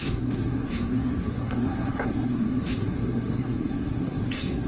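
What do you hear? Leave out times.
Aerosol spray-paint can spraying in a series of short hissing bursts, about a dozen in all.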